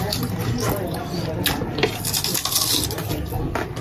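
Close-up chewing and wet mouth clicks of people eating Burmese tea leaf salad, with many small sharp clicks scattered throughout.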